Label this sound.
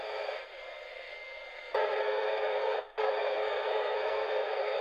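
radio static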